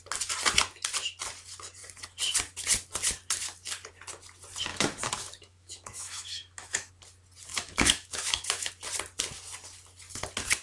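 A deck of tarot cards being shuffled by hand, with many quick irregular snaps and flicks of card on card. A faint steady low hum runs underneath.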